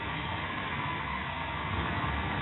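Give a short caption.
Steady rush of airflow heard inside a glider's closed cockpit in flight.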